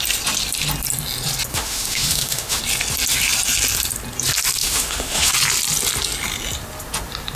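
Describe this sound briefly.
Gloved hands working a thick, chunky seafood-boil sauce over king crab legs: wet squelches and sticky little clicks.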